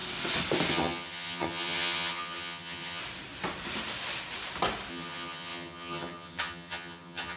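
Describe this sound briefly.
Unboxing and handling noise from a slow cooker and its packaging.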